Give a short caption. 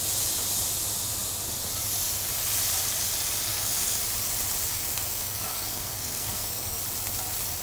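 Strips of beef sirloin sizzling steadily in a hot frying pan as they are seared quickly, with a few light clicks as the pieces are turned with metal tongs.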